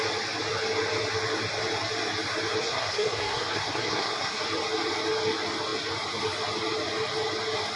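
Steady mechanical hum with an even hiss, as of a small motor running in the room.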